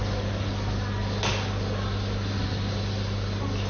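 A steady low electrical hum, with one sharp click about one and a half seconds in.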